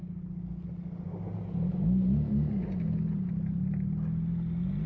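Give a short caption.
Mercedes Sprinter 315 CDI van's four-cylinder diesel engine revving up and down again and again as the van is drifted on snow.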